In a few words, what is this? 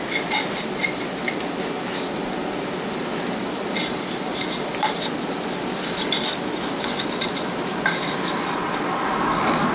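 wood handling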